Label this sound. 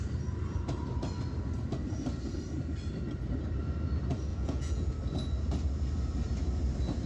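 train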